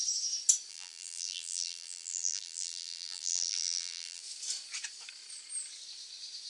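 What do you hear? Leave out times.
A flock of chickens foraging, with many short, high calls and clucks scattered throughout.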